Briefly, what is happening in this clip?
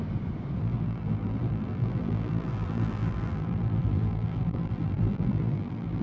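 Wind rushing over the microphone of a moving motor scooter, a steady low rumble of wind and road noise.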